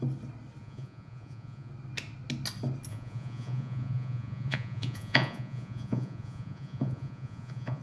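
Wooden rolling pin clicking and knocking irregularly on a marble rolling board as a thin round of dough is rolled out, over a steady low hum.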